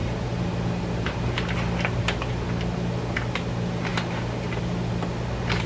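Scattered light clicks and crinkles of a plastic bag as a handheld battery-powered mini bag sealer is pressed and slid along its edge to heat-seal it, over a low steady hum.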